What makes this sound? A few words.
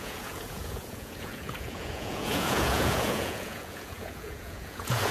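sea waves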